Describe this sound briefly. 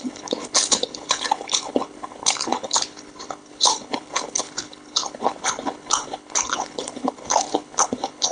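A person chewing and crunching on spicy chicken feet, with frequent short, irregular bites and crunches.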